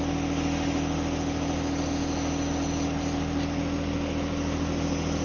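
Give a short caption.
Steady machine hum: a low drone made of several held tones, running unchanged.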